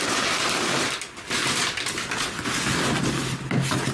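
Plastic wrap and plastic comic-book bags crinkling and rustling as a hand pulls at them and flips through the box, broken by a short lull about a second in, with a sharp click near the end.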